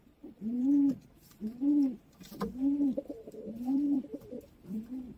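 Domestic pigeons cooing: a low, rounded coo repeated about once a second, with a single sharp click about halfway through.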